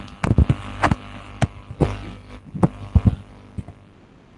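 Irregular sharp clicks and knocks from computer keys and mouse picked up by a nearby microphone, about nine of them, thinning out after about three and a half seconds, over a low hum that is loudest at the start.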